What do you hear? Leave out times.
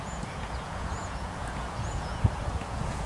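Outdoor ambience of low, uneven wind rumble on the microphone.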